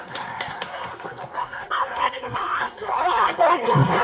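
Excited voices of a crowd chattering and calling out over one another, some pitched high.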